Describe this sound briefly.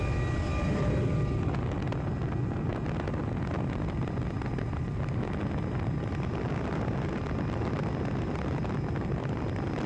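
Helicopter engine and rotor noise heard from inside the cabin in flight, a loud, steady rumble.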